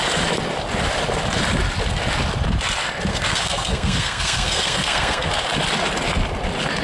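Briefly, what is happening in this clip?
Dry soybean plants rustling and brushing against someone walking through a standing bean field, swelling and fading with each stride, with wind rumbling on the microphone.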